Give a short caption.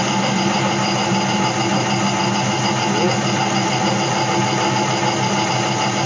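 Small benchtop metal lathe running at steady speed, its motor and gearing giving an even mechanical hum with a stack of steady tones, while the turning tool cuts a white plastic roller.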